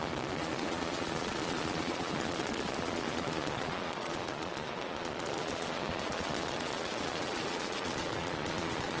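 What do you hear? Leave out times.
Massed automatic fire from many machine guns firing at once along a firing line, a dense, unbroken din of overlapping shots.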